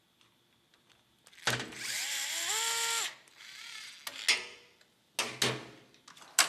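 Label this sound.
electric screwdriver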